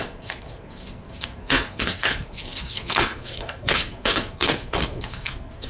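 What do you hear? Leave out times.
A deck of oracle cards being shuffled by hand.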